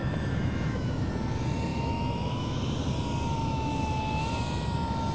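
Electric motor and propeller of an FMS PA-18 Super Cub RC plane whining faintly in flight on its landing approach, the pitch wavering slightly with throttle.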